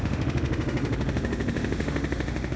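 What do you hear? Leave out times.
Motorboat engine running with a rapid, even pulse.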